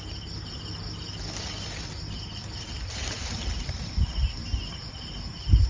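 An insect chirping quietly in short, evenly spaced pulses, about two a second, over faint background noise, with a brief low thump near the end.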